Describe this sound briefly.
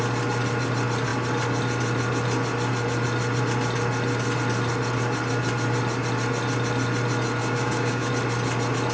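Machine tool running steadily with a constant hum.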